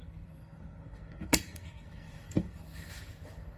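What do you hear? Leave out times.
Scattered small metal clicks and taps of a screwdriver and piston ring being worked onto the piston of a two-stroke brush cutter, over a faint low hum.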